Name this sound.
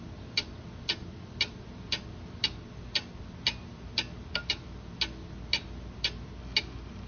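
clock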